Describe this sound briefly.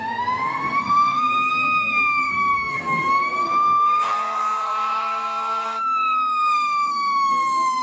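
Fire engine siren wailing.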